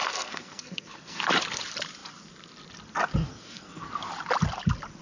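Shallow muddy water splashing and sloshing in irregular bursts as hands push the bottom edge of a net trap into the riverbed, with a few dull thumps among them.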